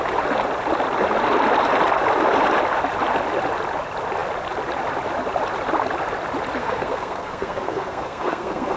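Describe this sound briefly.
Shallow forest stream running and sloshing.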